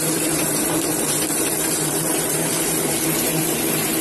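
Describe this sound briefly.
Water pouring steadily from the fill inlet of a Mabe top-loading washer-dryer into its empty basket as the machine fills on its minimum water level.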